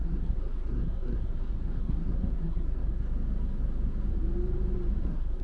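Road traffic crossing a city junction: cars and trucks passing, heard as a steady low rumble. A faint engine whine rises and falls briefly near the end.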